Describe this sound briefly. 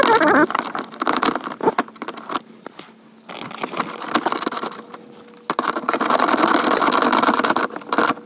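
Loose metal hardware, bolts, washers and nuts, clinking and jingling in the hands, with irregular clicks, knocks and rustling as cart parts and a wheel are handled and fitted onto an axle.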